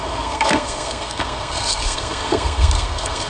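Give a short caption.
Hands handling and fitting an engine's auxiliary air pump and its rubber hose into place.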